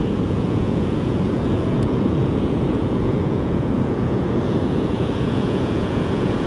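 Ocean surf breaking and washing up a sandy beach, a steady rushing wash with wind rumbling on the microphone.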